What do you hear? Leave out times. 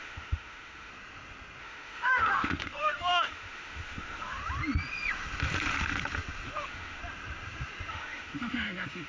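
Whitewater rushing around a paddle raft in a rapid, with rafters letting out high-pitched yells and shrieks.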